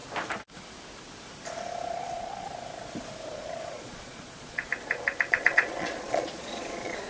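Dinosaur-like creature calls dubbed onto the scene: a drawn-out moaning call, then a fast rattling trill of about eight pulses a second, followed by fainter calls.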